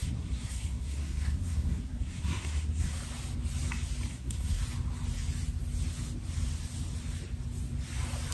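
Long acrylic fingernails scratching through short hair on a scalp: a soft, dry rasping in repeated strokes.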